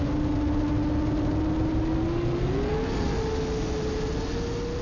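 Fountain 42 Lightning powerboat's engines running at speed, their drone climbing steadily in pitch with a quick step up about three seconds in as the boat accelerates, over the rushing hiss of wind and water.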